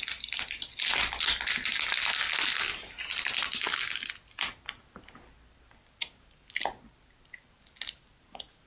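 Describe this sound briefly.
Clear plastic cookie wrapper crinkling as it is handled, in two long, loud stretches.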